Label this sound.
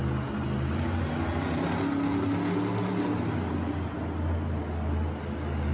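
monster truck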